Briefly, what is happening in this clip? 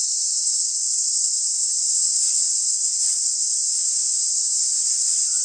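Loud, steady, high-pitched chorus of forest insects droning without a break.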